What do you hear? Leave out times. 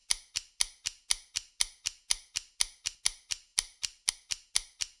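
Vintage mechanical stopwatch ticking: fast, even, crisp ticks in a steady unbroken rhythm.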